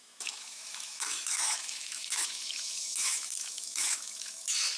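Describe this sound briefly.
Jjajangmyeon noodles being mixed into thick black bean sauce with chopsticks in a stainless steel bowl.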